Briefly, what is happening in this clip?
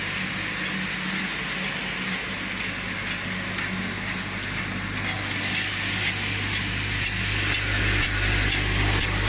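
Vial filling and capping machine running.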